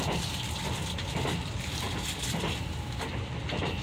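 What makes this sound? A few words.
train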